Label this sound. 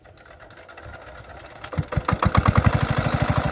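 water pump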